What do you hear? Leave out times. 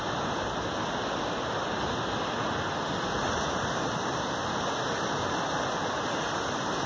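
Steady, unbroken rush of sea surf breaking on the rocks below the cliffs.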